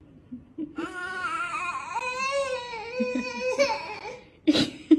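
A baby crying in one long, wavering wail lasting about three seconds, followed near the end by two sharp knocks.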